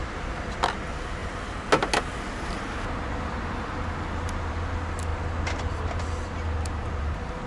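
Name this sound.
hand tools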